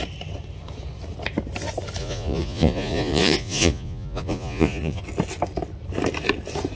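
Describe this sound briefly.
Cardboard packaging of an action figure box being torn open by hand: scattered sharp tearing and crackling.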